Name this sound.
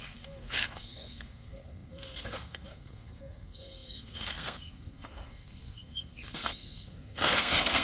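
plastic bag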